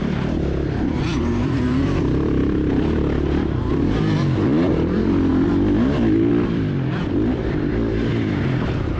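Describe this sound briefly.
KTM 450 SX-F's single-cylinder four-stroke engine revving hard and backing off over and over, its pitch climbing and dropping as the bike is ridden around a dirt motocross track, heard close up from a camera on the bike.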